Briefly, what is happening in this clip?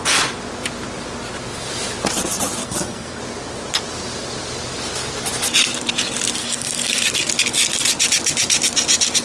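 A 3D-printed plastic medallion being sanded by hand against fine sandpaper: a few light knocks.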